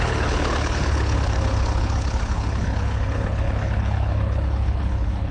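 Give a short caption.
1949 Field Marshall Series 2's 5.1-litre single-cylinder two-stroke diesel engine idling steadily, with its fast, even firing beat.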